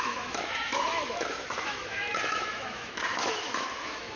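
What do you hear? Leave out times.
Pickleball paddles hitting the hard plastic ball and the ball bouncing on the court, short sharp pops scattered through the rallies, over steady chatter and calls from players in a large indoor court hall.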